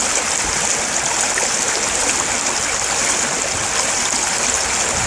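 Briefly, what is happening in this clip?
Shallow river water running over stones in a steady rush.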